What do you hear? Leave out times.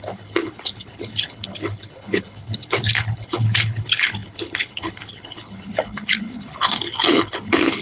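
Someone eating crisp fried snacks.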